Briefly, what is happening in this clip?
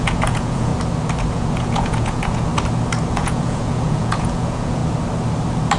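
Typing on a computer keyboard.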